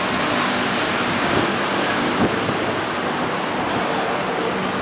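Steady wind noise rushing over the microphone.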